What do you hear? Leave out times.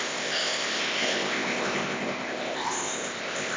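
Several radio-controlled race trucks running laps together: high motor whines rise and fall as they speed up and slow through the corners, over a steady din.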